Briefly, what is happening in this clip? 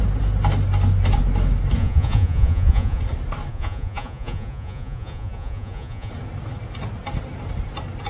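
Light, irregular clicking and ticking as fingers work a small plastic foot cap onto the tip of a wooden table leg.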